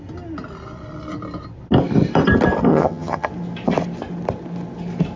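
Kitchen utensils and dishes clinking and knocking together in a quick, irregular run of sharp clinks, some briefly ringing, starting about two seconds in.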